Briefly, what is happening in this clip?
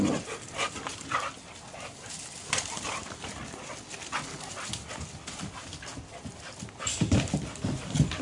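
Several puppies at rough play.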